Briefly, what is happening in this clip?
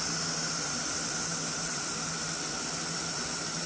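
DenaliWeld Jet handheld laser welder, fed with .035 filler wire, welding an outside corner on 18-gauge stainless steel.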